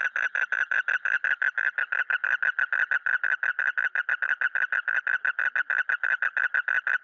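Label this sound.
toad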